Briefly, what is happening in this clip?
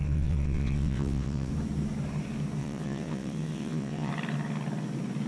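Steady low wind rumble on the microphone and water against a kayak hull, with scattered knocks and clatters from a fish and gear being handled on the plastic deck.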